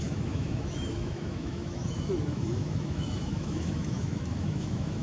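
Steady outdoor background noise with several short, high bird chirps scattered through it.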